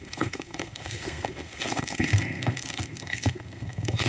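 Clear plastic shrink-wrap on a cardboard box being picked at and torn by fingers: faint, scattered crinkling and small tearing crackles as the tight wrap resists being gripped.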